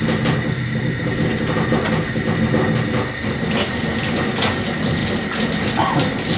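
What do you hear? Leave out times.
Water running from a faucet into a stainless steel sink, with splashing as hands are washed under it.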